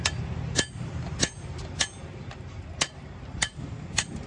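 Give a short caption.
Hammer striking a steel punch held against the hub of a truck clutch disc.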